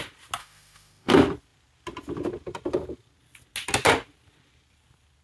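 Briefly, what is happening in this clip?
Disc tray mechanism of a Toshiba SD-V296 DVD/VCR combo player sliding open and shut, mixed with the clicks of handling the player and its remote. It comes as several short bursts of clicking and clattering.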